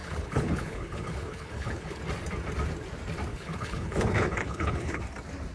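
Wind rumbling irregularly on the microphone aboard a pedal swan boat out on a lake, with a few louder gusts.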